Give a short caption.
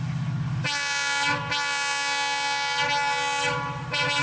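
EMD WDP-4 diesel locomotive approaching at speed, its engine a steady drone that grows louder throughout.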